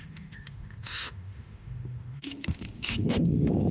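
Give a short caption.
Cordless drill running under load.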